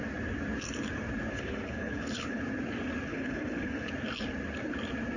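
Crunching and chewing on a crisp chip: three sharp crunches, about half a second in, midway, and again later, over a steady rush of waterfall water.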